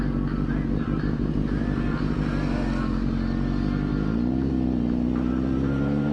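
Motorcycle engine running steadily on a night ride, heard from the bike carrying the camera, its note shifting in pitch about four seconds in.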